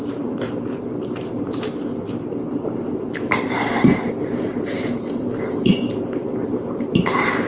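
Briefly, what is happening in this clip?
A person eating spicy Samyang chicken noodles: chewing and slurping, with sharp hissing breaths through the mouth against the heat of the spice.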